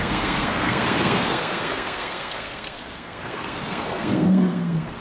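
Ocean waves washing in and drawing back in two swells, the second the louder, with a brief low tone at its peak.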